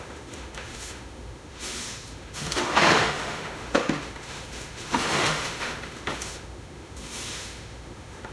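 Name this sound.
pouring cereal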